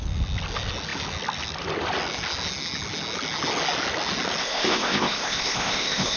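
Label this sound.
wading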